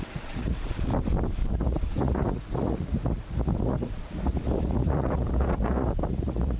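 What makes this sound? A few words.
wind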